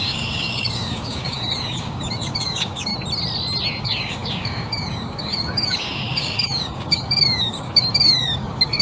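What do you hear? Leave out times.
Several red-winged blackbirds calling: a rapid, overlapping stream of short, downward-slurred chirps, broken now and then by harsher buzzy trills.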